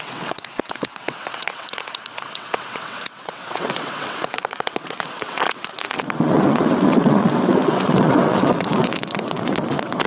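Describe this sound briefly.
Heavy monsoon rain.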